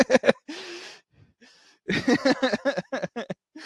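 A man laughing in two bouts of short, breathy pulses, with a gasping in-breath between them about a second in.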